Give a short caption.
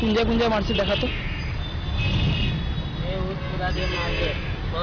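Street traffic making a steady low rumble, with voices talking over it.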